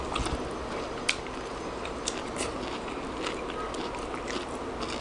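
People chewing food at close range, with scattered small mouth clicks and smacks over a steady background hiss.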